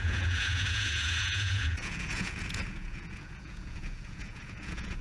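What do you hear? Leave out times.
Water rushing and splashing along the hull of a sailboat heeled and driving hard under sail, with wind buffeting the microphone.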